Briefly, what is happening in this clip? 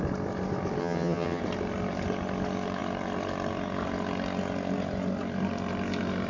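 Small racing boat's engine running at full speed, a steady drone that holds its pitch.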